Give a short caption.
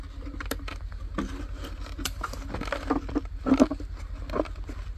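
Handling and setting a marten box trap in snow: scattered knocks, clicks and scrapes of the box and its chain.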